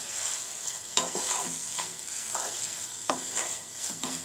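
Wooden spatula stirring and scraping mashed elephant apple around a non-stick pan, with a steady sizzle of the mixture frying underneath. The spatula's scrapes and knocks against the pan come irregularly, the sharpest about a second in.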